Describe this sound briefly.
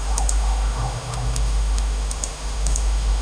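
Computer mouse clicking a number of times at uneven intervals, over a steady low electrical hum.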